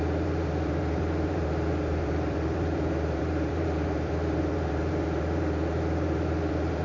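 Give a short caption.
Engine driving an antique Belsaw circle sawmill, running at a steady speed.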